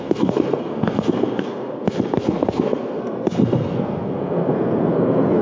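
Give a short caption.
Fireworks display.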